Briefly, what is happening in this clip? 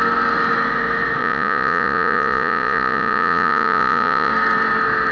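Ski-Doo snowmobile engine running at a steady cruising speed, heard from on board the moving sled. The pitch holds level throughout, with no revving or easing off.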